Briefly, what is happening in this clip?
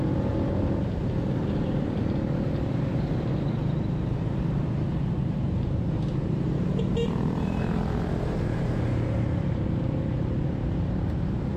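Riding sound from a Honda Wave 100 underbone motorcycle: its small single-cylinder four-stroke engine running, with its pitch rising and falling, under a steady rush of wind and road noise.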